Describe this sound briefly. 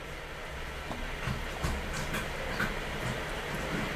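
Steady low background hum with a few faint, scattered clicks from a computer mouse and keyboard.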